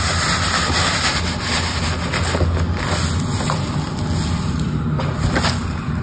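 Dry graham cracker crumbs pouring from a cardboard box into a glass baking dish and being pushed around by hand, a soft rustling hiss with a few light taps and one sharper click near the end.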